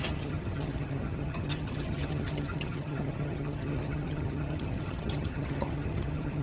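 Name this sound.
almonds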